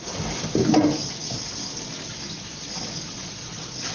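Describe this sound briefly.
Tap water running steadily into a kitchen sink while dishes are washed, with several clatters of dishware.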